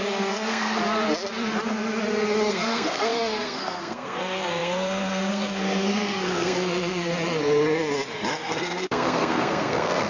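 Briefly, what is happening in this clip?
Motocross dirt bike engines revving up and down over and over, more than one bike at a time.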